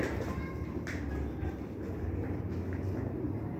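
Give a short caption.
Flock of domestic pigeons feeding at a seed bowl: many quick clicks of beaks pecking grain.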